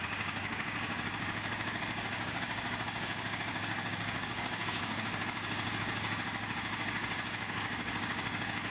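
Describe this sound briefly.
Gravely tractor engine running at a steady speed.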